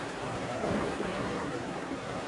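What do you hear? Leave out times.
Steady rushing noise of sea water and wind on the microphone.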